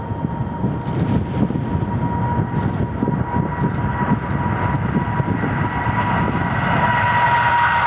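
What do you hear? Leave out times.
Boeing 777 twin jet engines at take-off thrust during the take-off roll and climb-out.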